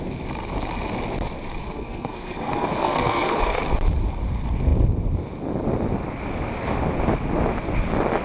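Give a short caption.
Wind buffeting the microphone of a moving skier, with the hiss and scrape of skis on snow swelling with each turn.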